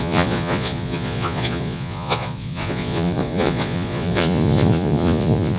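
Small wood campfire crackling: sharp pops and snaps at irregular intervals.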